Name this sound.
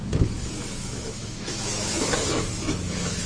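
whiteboard eraser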